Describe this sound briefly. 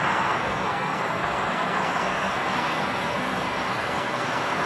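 Fairchild Republic A-10 Thunderbolt II jets running on the ground, their TF34 turbofan engines giving a steady high whine over a loud rushing noise.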